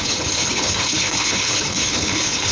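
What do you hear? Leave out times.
Shielded metal arc (stick) welding with a KONY 400A IGBT inverter welder burning a 3.2 mm L-55 electrode: the arc gives a steady, even hiss without a break for the whole run. The evenness is the sign of a very stable welding current.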